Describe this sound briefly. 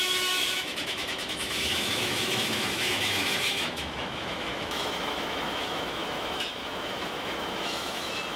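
Steam-powered sawmill running: the large circular saw blade spins with a steady, many-toned whine.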